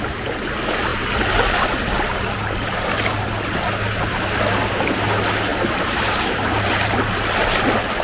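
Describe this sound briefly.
Small waves lapping and water washing in shallow sea water, with wind rumbling on the microphone.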